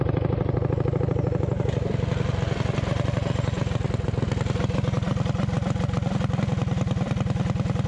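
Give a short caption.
Mini bike's small engine running hard while being ridden, its pitch rising and falling several times as the throttle is worked.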